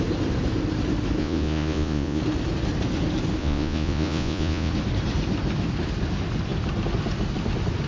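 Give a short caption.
Freight train of CSX high-cube boxcars rolling past: steady rumble of steel wheels on rail.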